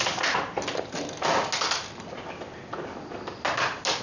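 Scattered light knocks and crunching clicks at irregular intervals, the sharpest about one and a half seconds in and a cluster near the end.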